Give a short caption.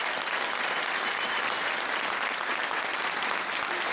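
A large audience applauding: a dense, steady clatter of many hands clapping.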